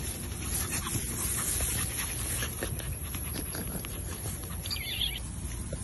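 A cockapoo puppy playing in grass, heard as rustling and handling noise with scattered soft clicks over a low steady rumble. A brief high-pitched squeak comes about five seconds in.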